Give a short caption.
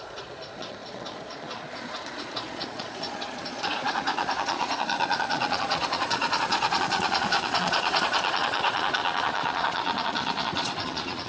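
Hornby 28XX model steam locomotive's sound decoder, a Loksound micro driving a 27mm round bass-enhanced speaker, playing rapid, even steam exhaust chuffs as the model runs past.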